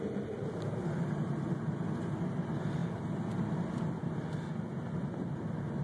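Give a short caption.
Tow truck engine running steadily, heard from inside the cab.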